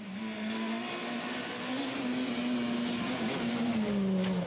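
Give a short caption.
Rally cars at full throttle on a tarmac stage. The engine note climbs and drops sharply through the gear changes as a car passes.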